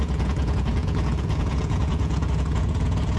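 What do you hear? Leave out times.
A vehicle engine running at a steady speed.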